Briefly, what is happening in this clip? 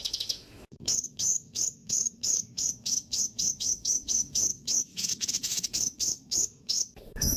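Montage of calls from several songbird species, made as rapid-fire 'tembakan' training material.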